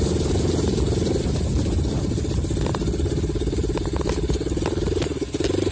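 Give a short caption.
Motorcycle engine running steadily at low road speed, with tyre and wind noise as the bike is ridden over a rough, rutted dirt road.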